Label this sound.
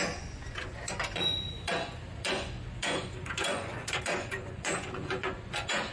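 hammer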